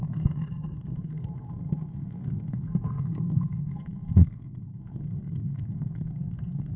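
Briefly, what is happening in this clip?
Steady, muffled low rumble of the sea heard through a camera held underwater.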